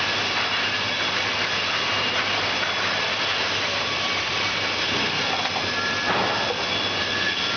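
Four-head horizontal slat-cutting saw machine running under load as a timber beam is fed through it on a chain conveyor by spiked feed rollers: a steady, loud rush of saws and motors with a high whine. A brief knock about two-thirds of the way through.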